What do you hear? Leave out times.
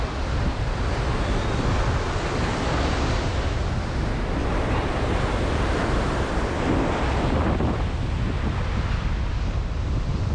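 Heavy ocean surf breaking and washing against a rocky shoreline, surging several times. Strong wind buffets the microphone with a deep rumble.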